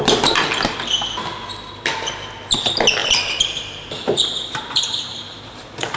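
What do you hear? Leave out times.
Real tennis rally: the solid, cloth-covered ball is struck by wooden rackets and slaps off the court's walls and floor. Sharp, irregular impacts ring out one after another, each echoing in the enclosed court.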